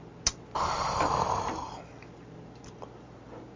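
A small metal shot cup clicks down on the wooden table, then the drinker lets out a loud, raspy exhale of about a second after downing a shot of soju.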